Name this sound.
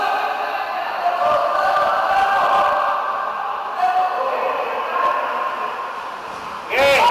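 crowd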